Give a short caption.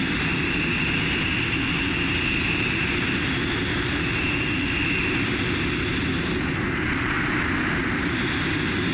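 Su-25SM3 attack jet in flight, heard from an externally mounted camera: a steady rush of airflow over the aircraft with the drone of its twin turbojet engines, and a faint high whine that comes and goes.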